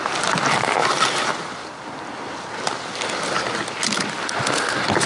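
Rustling and scraping of a ghillie-suited player moving over loose stony ground, with scattered clicks and knocks from handling the rifle that carries the camera.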